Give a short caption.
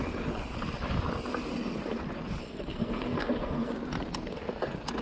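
Pivot Trail 429 mountain bike ridden over rocky dirt singletrack: tyres rolling and crunching over stones, with frequent rattles and knocks from the bike over the rocks, and a steady rumble of wind on the microphone.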